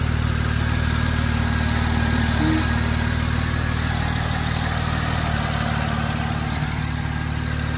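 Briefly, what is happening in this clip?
BMW 335i's N54 twin-turbo inline-six idling steadily.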